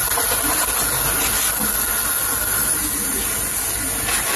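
Dhal puri roti frying in a little oil in a frying pan: a faint steady sizzle with a few light crackles.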